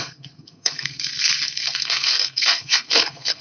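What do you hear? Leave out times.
A few light clicks of trading cards being handled.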